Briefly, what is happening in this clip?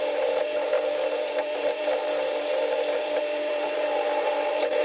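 Gouge cutting into a spinning ash blank on a vintage Coronet wood lathe: a continuous rough cutting noise with a steady hum from the running lathe. The blank is out of round, so the cut judders.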